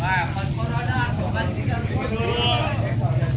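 Several people talking in the background, with a steady low rumble underneath.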